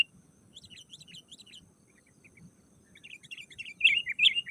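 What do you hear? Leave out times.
Sooty-headed bulbul (kutilang) calling in quick runs of short, bright notes.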